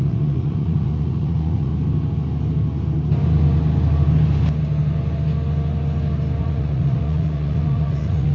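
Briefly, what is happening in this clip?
Fendt 1050 Vario tractor's six-cylinder diesel running steadily under load while pulling a Horsch Terrano cultivator.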